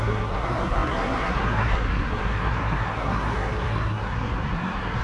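Steady city street traffic noise, the hiss of passing cars and tyres on the road, with a low hum underneath.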